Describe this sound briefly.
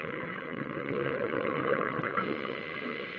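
Scuba diver breathing through a regulator underwater.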